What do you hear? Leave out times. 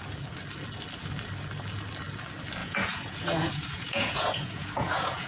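Onions, bell pepper and tomato paste sizzling in a non-stick frying pan as a wooden spoon stirs them.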